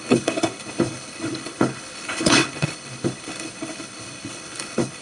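Scattered light clicks and taps of a precision screwdriver and fingers on an iPod Video's metal case as the screws holding its front plate are worked loose, the loudest tap about two and a half seconds in.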